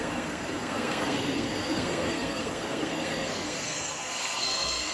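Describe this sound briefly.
Dyson vacuum cleaner running steadily over carpet, a steady motor whine over a rushing air noise.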